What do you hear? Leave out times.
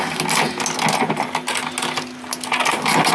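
Socket ratchet clicking in quick runs as the nuts holding the sprocket to its carrier are run up snug, not yet torqued.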